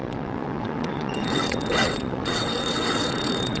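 A 4000-size spinning reel ratcheting steadily under the strain of a big hooked drum, its mechanism clicking as line is worked against the fish, with a thin high whine joining in the second half.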